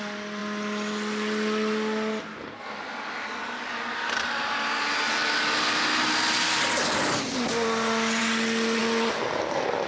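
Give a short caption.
Audi Sport Quattro S1 E2 rally car's engine at full throttle, rising in pitch through each gear and dropping back at each of many quick upshifts. A thin high whine runs above the engine note.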